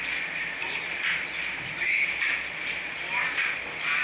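Indistinct voice sounds with no clear words, coming and going in short patches.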